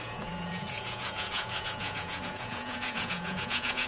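Sanding sponge rubbed back and forth in quick, even strokes along the edge of a 3D-printed plastic sheath piece, starting about a second in, to take off a sharp edge.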